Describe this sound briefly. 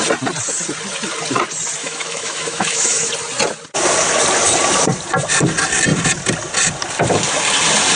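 Irregular hollow knocks and clicks of bamboo against bamboo as poles and thin sticks are handled on a floor of whole bamboo poles. The knocks come closer together and louder after an abrupt change a little past the midpoint.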